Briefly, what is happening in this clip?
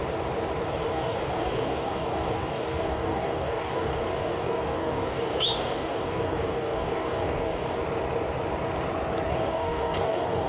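Slovenian Railways class 664 diesel-electric locomotive idling at a standstill, a steady engine hum, with a hiss that dies away over the first part.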